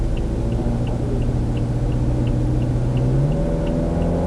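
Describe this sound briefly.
Car engine and road rumble heard from inside the cabin, the engine's pitch holding, rising and sliding down as the car pulls up a long climb. A faint regular ticking runs underneath.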